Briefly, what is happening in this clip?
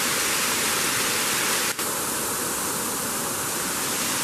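Steady rush of a brook's water pouring over rocks and small falls.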